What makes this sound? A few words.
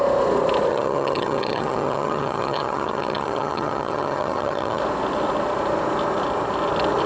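motorcycle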